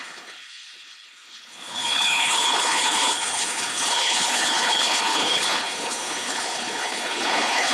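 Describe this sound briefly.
Freight trains passing close by.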